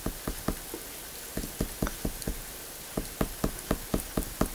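Oil pastel crayon dabbed on paper in quick short strokes: runs of soft taps, about five a second, in three bursts with short pauses, stopping shortly before the end.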